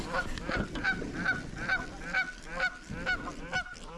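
A flock of geese honking, with short calls following one another about three times a second.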